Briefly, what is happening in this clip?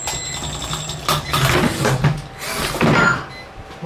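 Small radio-controlled combat robots knocking against each other and the arena walls.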